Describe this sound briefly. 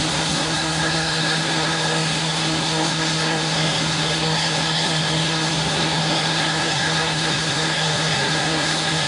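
Fadal CNC vertical machining center running steadily: an unbroken machine hum with a strong constant low tone and fainter steady whines above it.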